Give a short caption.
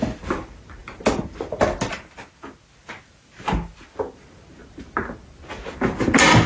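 Siberian kitten playing on its own: irregular taps, knocks and scuffles.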